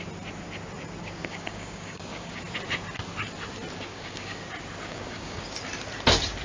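Shiba Inu dog panting softly, with a run of small clicks and rustles, and one loud sharp thump about six seconds in.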